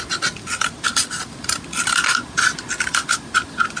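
Scissors snipping repeatedly into the end of a cardboard tube: a quick, irregular run of small cuts, with a couple of sharper snips about two and three seconds in.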